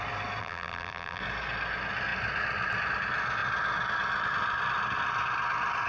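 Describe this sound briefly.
Simulated diesel switcher engine from an ESU LokSound DCC sound decoder in an HO scale Athearn Genesis MP15AC model locomotive, running steadily through the model's small onboard speaker.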